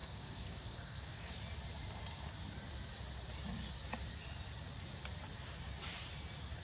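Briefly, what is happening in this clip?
Steady, high-pitched insect chorus, one continuous shrill buzz that doesn't change, with a few faint clicks now and then.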